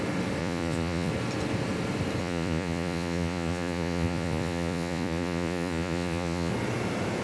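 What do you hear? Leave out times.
Ship's air-conditioning compressor running, a steady machinery drone with a constant hum.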